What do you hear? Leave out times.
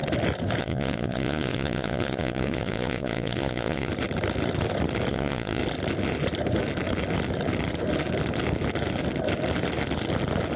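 Wind rushing over a bike-mounted camera's microphone as a mountain bike rides fast on a dirt track, with the tyres rolling over the rough ground and frequent clicks and knocks as the bike rattles over bumps.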